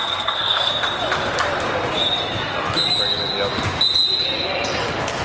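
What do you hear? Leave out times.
Indoor gym during a basketball game: a ball bouncing on the court, short high sneaker squeaks several times, and a steady murmur of spectators' voices.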